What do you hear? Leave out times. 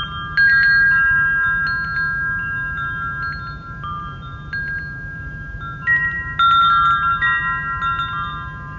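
Wind chimes ringing.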